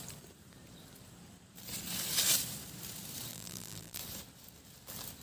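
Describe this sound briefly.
Cucumber vines, leaves and dry grass stems rustling and crackling in irregular bursts as they are brushed through by hand.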